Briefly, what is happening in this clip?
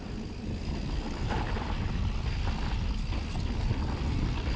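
Mountain bike riding a bike-park trail: a steady rumble of wind on the microphone and tyres on dirt.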